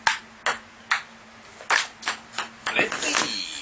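Table tennis rally: a celluloid ball clicking sharply off paddles and the wooden table, about ten hits at a quick, uneven pace. A voice calls out near the end.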